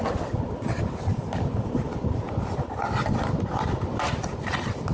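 Scattered light clicks and knocks of the gimbal and its packaging being handled on a wooden tabletop, the sharpest one near the end, over a steady low hum.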